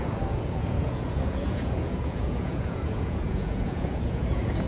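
Insects trilling steadily in the night, over a low rumble.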